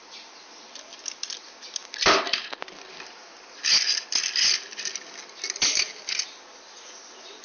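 Sharp clacks and knocks as a small die-cast toy ambulance is handled and set down on a table, about five in all, the loudest about a third of the way in.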